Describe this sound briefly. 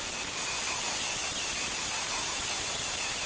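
MDF rose engine lathe running a helical cut: the cutting frame's spinning cutter and three stepper motors give a steady high whine over a hiss, with a faint wavering in the whine as the cut goes on.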